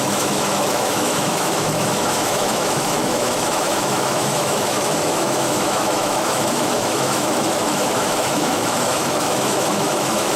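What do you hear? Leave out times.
Water pouring from a drain pipe outfall and splashing into a river pool: a steady, unbroken rushing noise.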